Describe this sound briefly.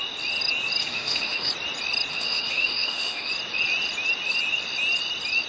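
A chorus of crickets chirping steadily on a summer night, several insects layered at different pitches, with rapid, evenly spaced chirps and a continuous high trill.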